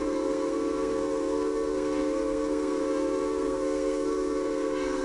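Steam locomotive whistle blowing one long, steady, loud blast, several chime tones sounding together, heard from inside the cab.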